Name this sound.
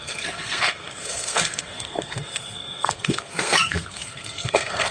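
hoe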